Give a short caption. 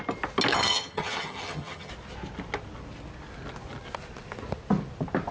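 Kitchen utensils and containers being handled.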